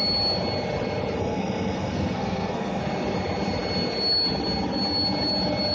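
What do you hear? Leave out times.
Continuous running noise of an aluminium bar induction heating and rolling line: a low machine rumble with mid-pitched hum that shifts slightly, under a steady high-pitched whine.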